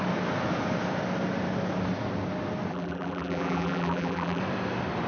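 City street traffic: a steady wash of road noise with the hum of car and bus engines, fading in at the start.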